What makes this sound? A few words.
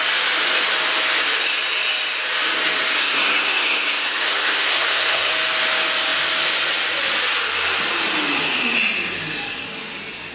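power tool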